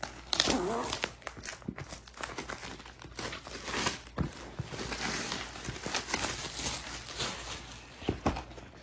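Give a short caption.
Irregular crinkling and rustling of packaging as a long cardboard diamond painting kit box is handled and opened, with light scrapes and taps.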